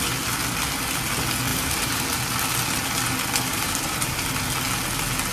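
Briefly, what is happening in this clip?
Gyoza sizzling in an uncovered frying pan.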